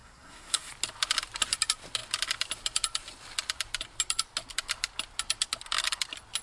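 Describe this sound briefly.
Ratcheting hand winch being cranked.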